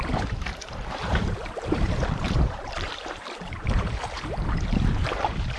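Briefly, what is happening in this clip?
Splashing, moving water with wind gusting on the microphone.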